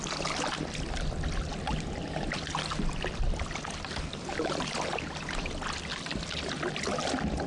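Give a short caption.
Kayak paddle strokes through calm sea water.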